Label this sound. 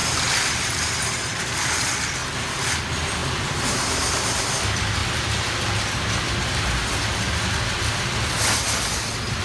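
machinery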